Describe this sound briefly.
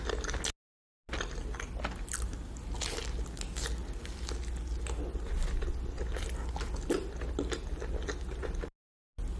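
Close-miked eating: a person biting and chewing pizza, later eating noodles.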